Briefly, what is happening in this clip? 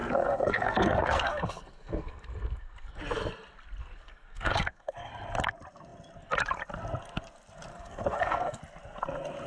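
Underwater sound through a GoPro housing as a freediver swims.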